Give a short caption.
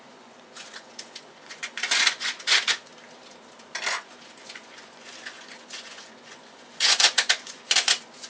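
Food being prepared at a kitchen sink and counter: scattered rustling, scraping and light knocks as things are handled.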